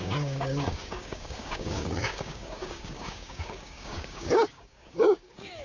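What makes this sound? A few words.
sheep flock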